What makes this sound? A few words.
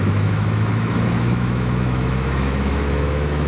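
aircraft engine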